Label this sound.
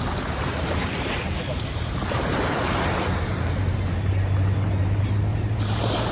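ocean waves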